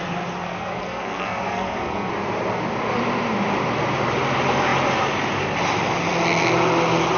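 Race car engines running on a circuit, a steady drone that grows louder over the second half.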